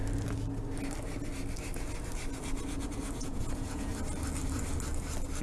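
Ink applicator rubbed in quick back-and-forth scrubbing strokes over a colouring-book page, working Distress ink into the paper. The strokes get louder and denser after about a second.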